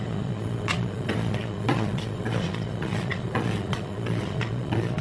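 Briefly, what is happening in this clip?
Metal spatulas scraping, tapping and chopping ice cream mixture on a steel rolled-ice-cream cold plate: a quick, irregular run of scrapes and clicks as the mix is worked and gathered. A steady low hum runs underneath.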